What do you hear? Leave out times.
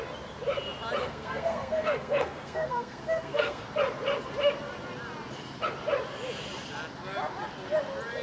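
A dog whining and yipping over and over in short cries, over a murmur of voices.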